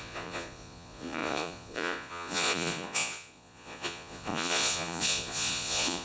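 Knocks, clunks and scraping of a walk-behind lawn mower being handled and tipped back upright on a wooden cart, its deck and wheels bumping the board. The knocks come irregularly, the sharpest about one and a half and two and a half seconds in and again near the end.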